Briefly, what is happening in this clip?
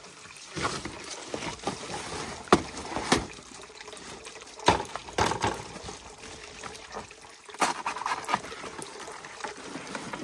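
Rustling among broad leaves and a knife cutting into thick, juicy elephant-ear (taro) stalks.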